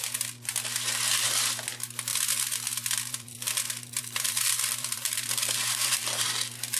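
Tiny decorative rocks poured from a plastic bag onto a glue-coated glass jar, a dense continuous rattle and patter of small stones spilling onto a plastic tray, with a few brief lulls.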